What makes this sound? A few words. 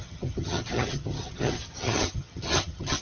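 paintbrush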